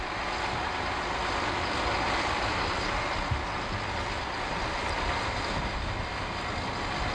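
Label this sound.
tractor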